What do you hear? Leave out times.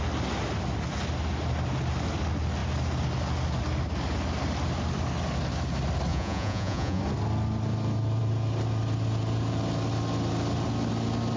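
Motorboat engine running slowly.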